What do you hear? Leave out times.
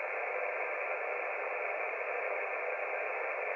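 Steady static hiss from a CB radio receiver on the 11-metre band, with no station transmitting: an even, thin-sounding rush of noise that does not change.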